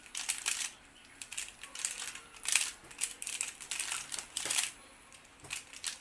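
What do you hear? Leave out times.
Square-1 puzzle being turned at speed: quick plastic clicks and clacks of layer turns and slices, in irregular flurries.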